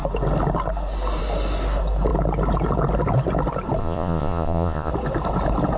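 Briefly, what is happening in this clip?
Underwater ambience heard through a camera housing.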